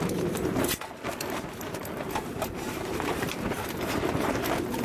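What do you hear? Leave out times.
A wood fire crackling and popping in a small stainless-steel fire stand, a dense run of sharp snaps, with clinks and knocks as sawdust charcoal briquettes are set on the metal stand.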